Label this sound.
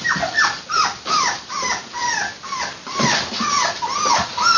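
puppy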